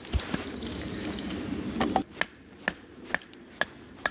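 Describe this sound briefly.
A wooden baton striking the spine of a carbon-steel Mora bushcraft knife to split a log for kindling.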